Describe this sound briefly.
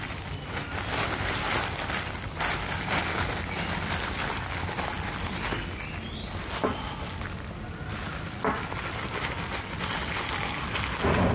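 Thin plastic bag crinkling and crackling as it is wrapped and twisted tight around a small ball by hand.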